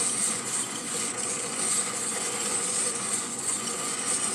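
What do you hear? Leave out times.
Super 8 film projector running: a steady mechanical whir and rattle with fine crackling clicks throughout.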